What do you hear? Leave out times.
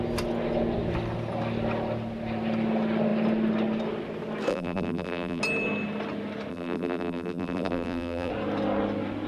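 A steady engine-like drone with a slightly wavering pitch, with sharp metal clicks and clinks on top as a wrench spins the lug nuts off a travel trailer's bumper-mounted spare tire.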